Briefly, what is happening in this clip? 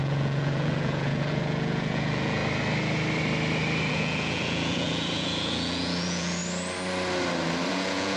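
Cabover semi truck's diesel engine running at full throttle under load while pulling a sled.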